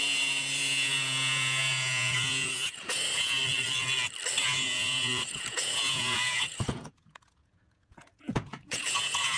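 Angle grinder running and cutting through the plastic housing of a Leupold RX650 laser rangefinder, a steady motor hum under a harsh cutting screech, for about seven seconds before it stops. After a short gap, scattered cracks and clicks as the cut plastic body is twisted apart by hand.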